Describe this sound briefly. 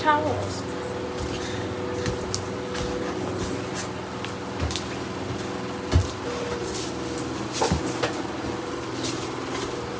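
Light knocks and taps of things being handled against wooden shelving, over a steady room hum, while shelves are wiped down with paper towels. A woman's voice murmurs a few short, wordless bits now and then.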